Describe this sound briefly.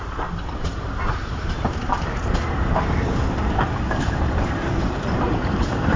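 GWR 2800 class 2-8-0 steam locomotive and its train rolling past on the rails: a steady low rumble with scattered wheel-on-rail clicks and knocks.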